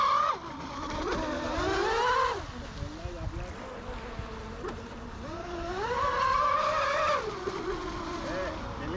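Model boat's motor running out on the water, its whine climbing in pitch on bursts of throttle and dropping back between them, three times.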